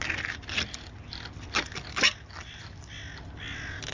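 A fillet knife working through a salmon along its backbone, giving a few sharp scraping clicks as the blade meets bone. In the last second and a half a bird calls several times in quick succession.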